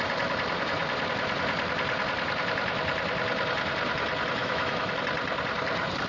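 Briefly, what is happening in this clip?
Steady machine hum at a steel spillway flap gate during its operation, mixed with water splashing as it spills over the ends of the gate leaf.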